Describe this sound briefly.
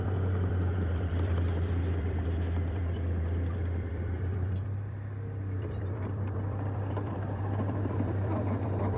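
Heavy diesel engine of earthmoving machinery running under load, with a steady low drone and scattered clicks and rattles over it.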